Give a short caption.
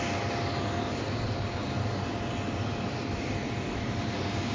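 Steady aircraft engine noise from a parked airliner.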